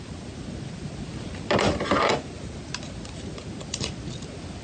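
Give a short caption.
Plastic Lego Technic parts clicking and knocking as they are handled, fitted together and set down on a baseplate.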